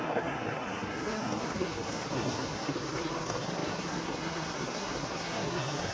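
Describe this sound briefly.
A small rocky stream flowing over stones, making a steady, even water noise.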